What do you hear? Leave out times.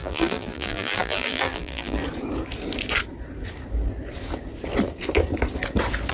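Ice cream wrapper being torn open and crinkled by hand.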